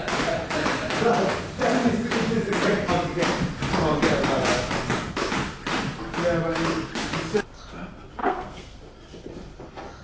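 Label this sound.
jump rope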